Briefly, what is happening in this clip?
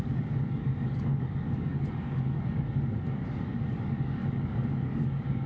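Cabin noise inside an E7 series Shinkansen train running at speed.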